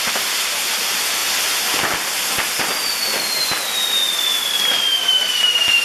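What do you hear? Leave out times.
Maltese ground fireworks (nar tal-art) burning: a continuous hissing rush with scattered crackles.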